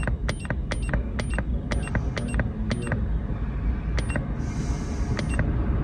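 A handheld TDB1000 key programmer's arrow button pressed over and over, each press giving a short, sharp tick, about three to four a second for roughly three seconds as it scrolls through the menu. A faint hiss follows near the end.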